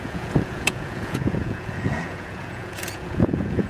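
A vehicle engine running steadily, with irregular knocks and bumps throughout, the loudest a little after three seconds.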